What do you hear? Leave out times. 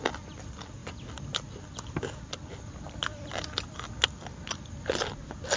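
Close-up eating sounds: crisp crunches and chewing of dried grilled mouse meat, in quick irregular clicks.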